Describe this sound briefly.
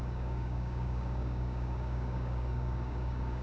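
Steady drone of a Cessna 172N's piston engine and propeller heard inside the cabin in flight, deep and even, with a faint steady higher tone above it.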